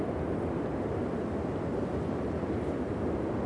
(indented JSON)
{
  "title": "Neringos sav., Lithuania - Nida Forest at Night",
  "date": "2016-08-02 02:19:00",
  "description": "Recordist: Saso Puckovski. Calm night inside the forest, woodpeckers, nocturnal insects, wind. Recorded with ZOOM H2N Handy Recorder.",
  "latitude": "55.31",
  "longitude": "20.99",
  "altitude": "16",
  "timezone": "Europe/Vilnius"
}